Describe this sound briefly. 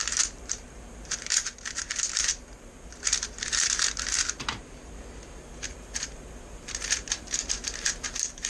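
Plastic 3x3 puzzle cube turned rapidly by hand: quick trains of clicking, clattering layer turns.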